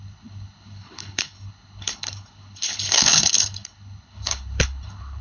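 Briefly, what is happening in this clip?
Pom-pom balls and small glass marbles being handled and tipped out onto a rug: scattered light clicks and rustling.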